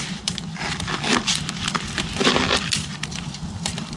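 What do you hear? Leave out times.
Small wood campfire crackling.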